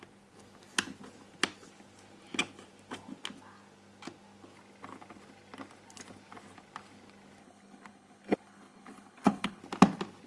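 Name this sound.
hair straightener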